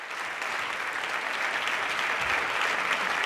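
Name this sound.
applause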